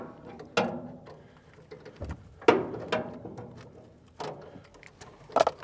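A series of sharp metallic clanks and knocks, each ringing briefly, from hand tools and parts striking the old diesel engine's metal as it is worked on near the starter.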